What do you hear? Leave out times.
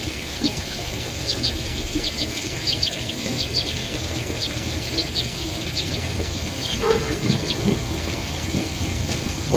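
Sebright bantam chicks peeping: short, high, falling peeps in quick pairs and runs throughout.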